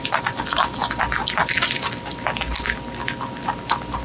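Rabbit chewing and biting fresh leafy greens close to the microphone: rapid, faint, crisp crunches, several a second.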